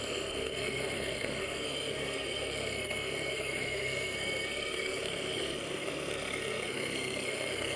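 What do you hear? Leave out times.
Motor of an old electric snowblower running steadily with a whine as it churns through snow.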